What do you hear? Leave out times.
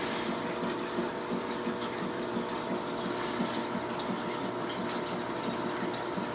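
Aquarium filter running: a steady rush of moving water with a constant motor hum underneath.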